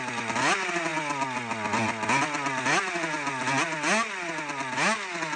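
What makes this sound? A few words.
motorcycle engine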